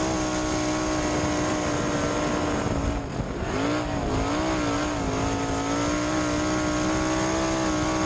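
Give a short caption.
410 cubic-inch V8 of a winged World of Outlaws sprint car at racing speed on dirt, heard from the cockpit.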